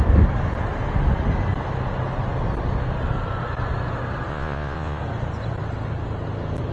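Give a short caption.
Motorcycle riding in city traffic, with wind rumble on the microphone and engine and road noise, growing quieter as the bike slows to a stop at the curb.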